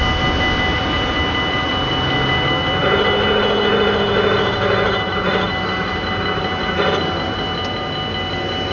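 Dutch level crossing bells ringing steadily while the barrier booms rise, with the barrier drives whining for a few seconds from about two and a half seconds in; the bells cut off near the end as the crossing reopens. A low rumble runs underneath.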